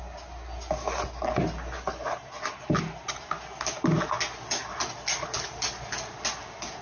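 Irregular taps and clicks of a cockatoo moving about on the floor, with a few louder knocks about one and a half, three and four seconds in.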